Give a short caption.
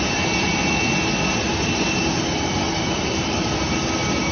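Business jet's turbofan engines running on the apron: a loud, steady rush with thin, steady high whining tones over it.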